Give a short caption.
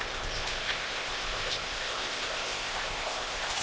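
Steady rain falling, an even hiss. A few sharp clicks stand out from it, the knife cutting through jackfruit seeds held in the hand.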